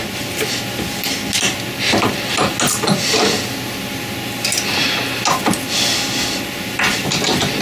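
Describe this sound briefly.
Irregular sharp metallic clicks and taps as a thin metal bracket is clamped in a bench vise to straighten it and handled with pliers: the vise handle turning, the jaws closing on the metal, and the pliers knocking against the piece.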